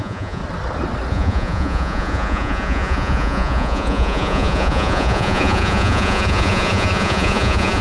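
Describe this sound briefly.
Scania R480 truck's six-cylinder diesel engine idling steadily.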